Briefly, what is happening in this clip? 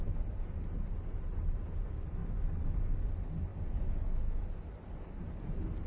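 Heavy rain drumming on a car's roof and windscreen, heard from inside the cabin, over a deep, uneven rumble of the car driving along a rough, muddy track.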